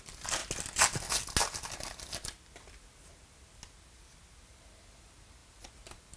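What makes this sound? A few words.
card pack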